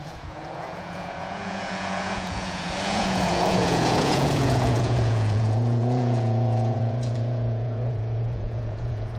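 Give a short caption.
Volvo saloon rally car approaching at speed on a gravel stage.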